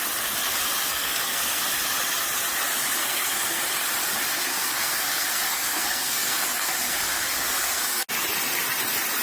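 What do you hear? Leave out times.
Mountain stream cascading over granite rock ledges into a pool: a steady rush of falling and splashing water.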